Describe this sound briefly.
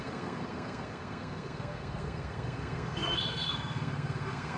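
Street traffic: the steady hum of passing vehicle engines.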